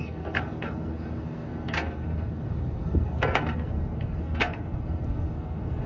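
Boat under way: a steady low rumble with short splashes of water against the hull, roughly one every second or so.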